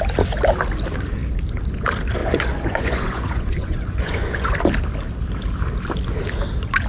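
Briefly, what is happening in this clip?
Stand-up paddleboard paddle dipping into still canal water, with irregular drips and small splashes from the blade over a steady low rumble.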